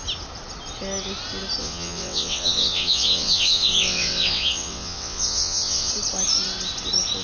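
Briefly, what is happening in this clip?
Many small songbirds singing, a dense chorus of rapid high chirps and twittering trills, over a faint low rumble.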